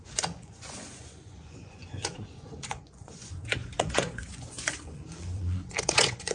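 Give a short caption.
Hand-held kitchen work while preparing food: irregular clicks and knocks of utensils and containers, with a few longer scraping or rustling sounds.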